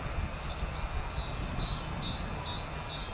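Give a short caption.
Wind buffeting the microphone.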